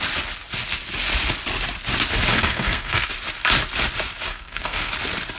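Plastic bubble wrap packaging crinkling and crackling as it is handled and pulled out of the shipping box, in a quick irregular run of small crackles.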